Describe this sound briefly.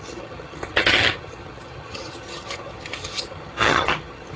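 Toothbrush bristles scrubbing dust off a laptop CPU fan's plastic impeller blades: faint brushing.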